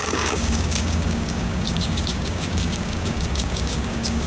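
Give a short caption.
A hamster chewing a crisp bok choy stalk: a continual quick patter of small crunching nibbles.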